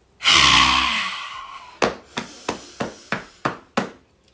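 A loud, forceful voiced out-breath that falls in pitch and fades over about a second and a half, as in a haka-style breathing exercise. It is followed by quick drumming of fists on the chest, about three knocks a second. Another big out-breath starts at the very end.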